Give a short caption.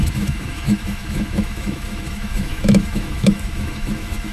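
Tap being turned by hand to cut threads in a drilled hole in a cast iron Atlas 10-inch lathe bed: scattered irregular clicks, ticks and knocks of the tap cutting and the holder being worked, with a few sharper knocks, over a steady low hum.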